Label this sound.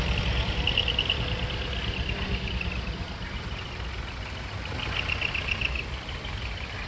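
truck engine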